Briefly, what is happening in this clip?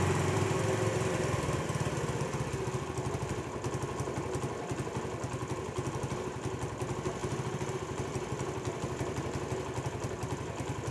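Honda CD70 motorcycle's single-cylinder four-stroke engine idling while the carburetor's idle screw is turned to bring down a fast idle.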